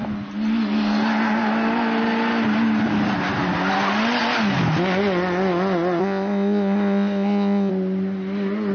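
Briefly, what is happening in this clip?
Citroën Saxo N2 rally car's four-cylinder engine revving hard through corners on a tarmac stage, its pitch rising through the gears and dropping sharply on lift-off and downshifts. The pass repeats several times as the shots change.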